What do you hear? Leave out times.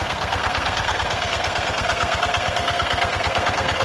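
Kubota RT140 walking tractor's single-cylinder diesel engine running steadily with a fast, even thudding, under load as its cage wheels work through a flooded rice paddy.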